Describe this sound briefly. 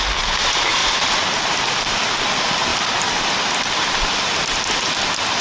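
Sweet potato puffs frying in hot oil in a shallow pan.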